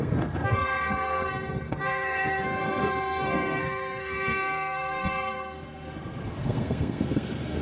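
Diesel locomotive's multi-tone horn: a short blast about a second in, then, after a brief break, a long blast of nearly four seconds. Wind buffets the microphone throughout.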